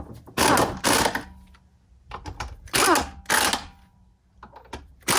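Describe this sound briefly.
Pneumatic impact wrench running in short bursts, mostly in pairs, as it spins on and tightens the lug nuts holding the spare tire on the Jeep Wrangler's tailgate carrier.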